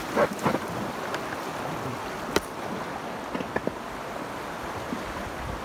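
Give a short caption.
Shallow river rapids: water rushing steadily over and around boulders, with a few short sharp clicks scattered through.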